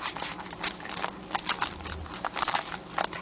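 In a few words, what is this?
foil wrapper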